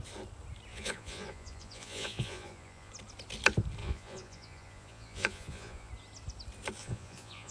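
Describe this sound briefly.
Kitchen knife chopping an onion on a wooden cutting board.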